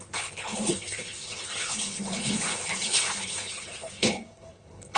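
Water running from a tap as a steady hiss, stopping about four seconds in, followed by a knock and a loud clatter near the end.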